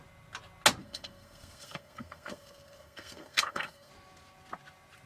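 Scattered light clicks and knocks from handling cookware at a gas stove, with a short rustle and flurry of clicks a little past two and a half seconds in as a cookbook's pages are turned.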